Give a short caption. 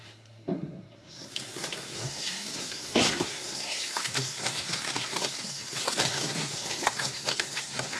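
Kitchen tap running into a stainless steel sink while a mug and cat food bowls are washed under it.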